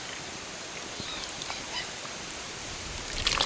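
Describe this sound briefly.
Hot water splashing and trickling as a whole duck is dunked in a wok of steaming water and lifted out dripping, scalded to loosen its feathers for plucking.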